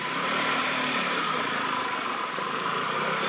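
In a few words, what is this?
vehicle engine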